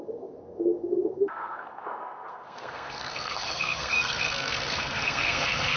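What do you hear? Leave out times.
Muffled, irregular water sounds picked up with the camera under the lake surface.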